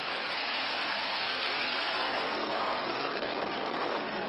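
Jet engine blast on an aircraft carrier flight deck: a loud, steady roar of rushing air and engine noise with no change in pitch.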